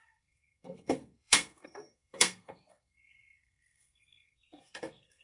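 A screwdriver prying at a riding mower's clip-in plastic ignition switch in the dash. There is a run of sharp clicks and knocks about half a second in, then a few more near the end, as the switch's retaining clips are worked loose.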